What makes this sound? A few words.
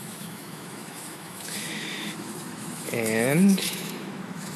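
man's voice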